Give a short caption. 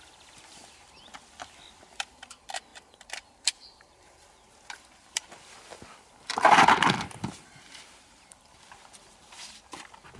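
Scattered clicks and light knocks of a hunting rifle and its gear being handled.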